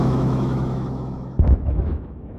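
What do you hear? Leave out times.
Farm tractor's diesel engine running loud and steady at raised revs under load while towing a vehicle stuck in mud.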